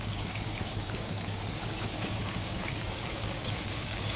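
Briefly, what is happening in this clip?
Chakli made of rice flour and chickpea flour sizzling in hot oil: a steady frying hiss with many small scattered crackles.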